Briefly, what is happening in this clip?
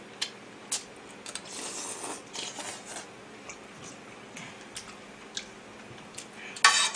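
Metal spoon and chopsticks clinking and scraping against a metal pot of ramen as the noodles and broth are scooped out, in irregular clinks and short scrapes.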